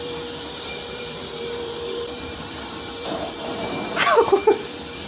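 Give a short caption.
A wet/dry shop vacuum running steadily with a constant whine, over a steady hiss of water spraying from under a sink.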